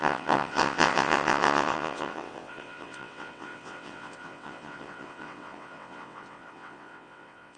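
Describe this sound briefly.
Viscose Company 6, an 0-4-0 tank steam locomotive, and its train passing.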